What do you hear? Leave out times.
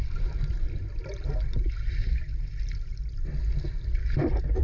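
Water moving around a camera held underwater: a steady low rumble.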